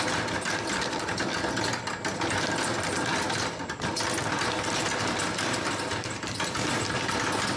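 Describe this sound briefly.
Homemade bevel-gear box of a pedal drive spun fast by hand, its gears and shaft meshing with a rapid, steady clatter and a faint whine as the propeller shaft turns.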